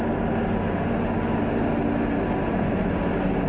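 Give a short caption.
Komatsu PC200-6 excavator's six-cylinder diesel engine running steadily under hydraulic load while it works its boom and bucket. The engine note shifts slightly in pitch now and then.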